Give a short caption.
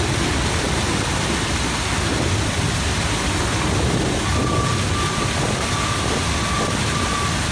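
Large palace fountain jets and cascades splashing and falling into the basin, giving a steady, even rush of water.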